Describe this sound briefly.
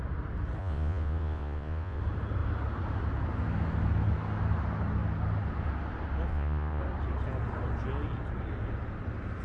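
Steady highway traffic noise, a continuous flow of cars passing below with a low engine and tyre rumble.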